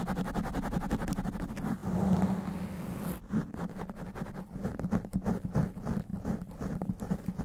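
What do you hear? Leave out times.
Long fingernails scratching fast and hard over the sponge foam cover of a condenser microphone, right on the capsule: a dense, continuous rustling scrape with a heavy low rumble.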